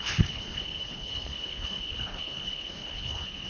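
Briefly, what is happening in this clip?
Crickets in one steady, unbroken high trill, over a low background rumble.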